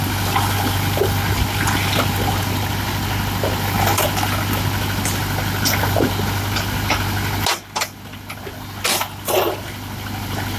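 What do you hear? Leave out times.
Diesel tractor engine running steadily while a backhoe bucket digs into brick and concrete rubble, with many sharp knocks and clatters of broken bricks and stones. The engine hum drops away briefly a few times.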